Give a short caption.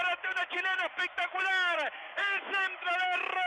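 Radio football commentator's long drawn-out goal cry.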